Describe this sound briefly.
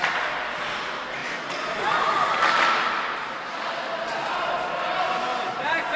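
Ice hockey play in an indoor rink: shouting voices and sharp slams of the puck and bodies against the boards, echoing in the hall.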